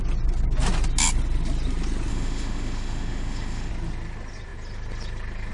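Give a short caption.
Steady low rumble of a car on the move, heard from inside.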